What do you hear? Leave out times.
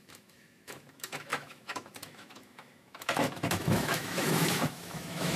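Handling noises from an opened UPS case being stood upright and its battery cables moved: scattered light clicks and knocks.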